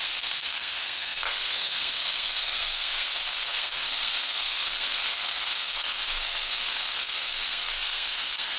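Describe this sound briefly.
Strips of L.A.-cut beef short ribs sizzling as they are laid one by one on a hot electric grill pan. The sizzle grows louder in steps as more strips go on, with a few sharp clicks of the tongs against the pan.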